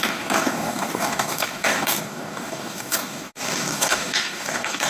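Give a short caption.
Skateboard wheels rolling on concrete, with several sharp clacks of the board hitting the ground.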